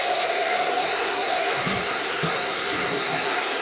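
Electric fan running with a steady whoosh and a faint steady hum. A few soft low knocks come about halfway through.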